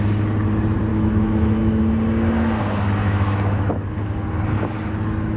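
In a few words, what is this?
engine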